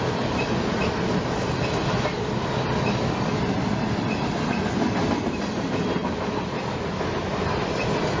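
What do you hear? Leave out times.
CSX freight train's cars rolling past close by: a steady, loud noise of steel wheels on rail.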